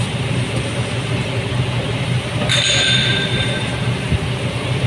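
Mitsubishi Pajero engine idling steadily, with a single metallic clink about two and a half seconds in that rings briefly.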